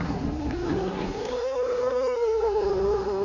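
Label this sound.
quadcopter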